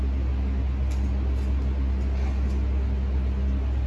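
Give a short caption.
A steady low mechanical hum, with a handful of faint sharp clicks scattered through it.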